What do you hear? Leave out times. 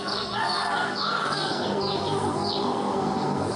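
Sooty-headed bulbuls calling.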